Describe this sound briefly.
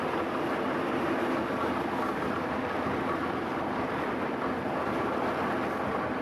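Plastic agglomerator running, its rotor churning and cutting plastic film in the drum: a loud, steady rushing machine noise with a faint hum.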